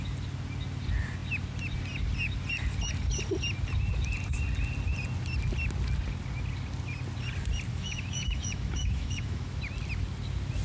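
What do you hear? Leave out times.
Ducklings peeping.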